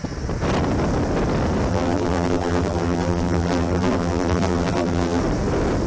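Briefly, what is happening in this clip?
Heavy wind blasting across a camera microphone on a Can-Am Spyder riding at road speed, with road and engine rumble underneath.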